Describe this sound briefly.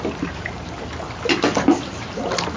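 Fillet knife cutting the head off a flounder on a cutting board: a run of short, irregular clicks and knocks as the blade works through the fish and against the board.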